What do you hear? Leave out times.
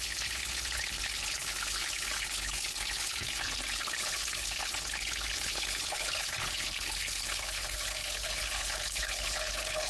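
Perilla-leaf battered chicken pieces sizzling and crackling steadily as they deep-fry in hot oil in a cast-iron cauldron, while a wire-mesh skimmer stirs and scoops them out with a few light knocks against the pot.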